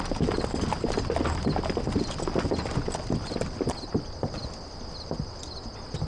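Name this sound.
horse hooves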